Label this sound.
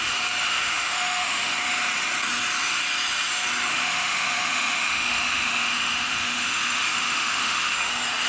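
engine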